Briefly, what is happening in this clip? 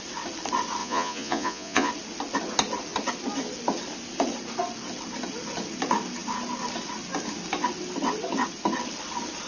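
Ground spice paste sizzling in hot oil in a non-stick frying pan while a wooden spatula stirs it, with many small scrapes and taps of the spatula on the pan over a steady hiss. The paste is being sautéed until fragrant.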